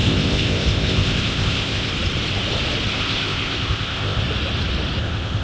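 Steady shoreline ambience: a continuous hiss, strongest in the upper middle, with a low rumble underneath, from small waves washing on the beach and wind.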